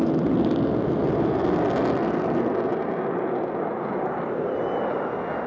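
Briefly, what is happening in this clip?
Eurofighter Typhoon's twin jet engines heard in flight during its display.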